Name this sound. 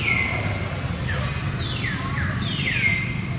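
animal call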